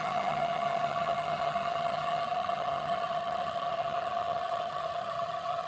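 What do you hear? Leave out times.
Massey Ferguson 4708 tractor pulling a multi-row precision planter while sowing.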